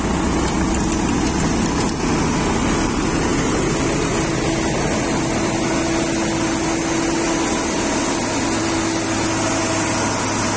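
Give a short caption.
A vehicle engine running steadily with a broad rumble.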